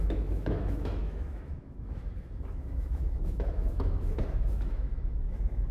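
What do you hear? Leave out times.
Hurried footsteps climbing stairs, a steady run of thuds from each step.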